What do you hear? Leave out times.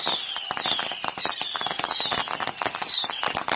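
Fireworks going off in a dense barrage: rapid crackling and popping of bursting aerial shells and firecrackers.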